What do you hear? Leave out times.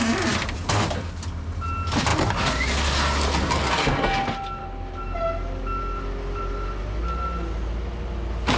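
Heavy equipment engine working, with a backup alarm beeping in three runs of evenly spaced beeps and several loud stretches of scraping and clattering.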